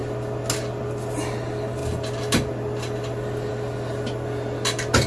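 A few light clicks and knocks of plastic drain pipe and slip nut as the nut is hand-tightened onto the sink's tailpiece, over a steady low hum.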